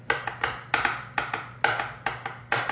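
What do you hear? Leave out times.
Plastic pens tapped against a hard surface in quick, uneven drumming strokes, each a sharp click with a short ring.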